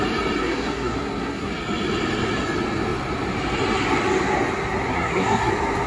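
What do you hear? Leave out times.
Electric double-deck S-Bahn trains in an underground station.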